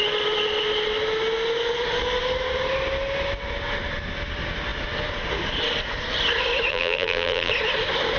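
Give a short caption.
Electric go-kart motor whining under way, its pitch sliding up and down again and again as the kart speeds up and slows for the corners, over a steady low rumble, heard from a camera riding on the kart.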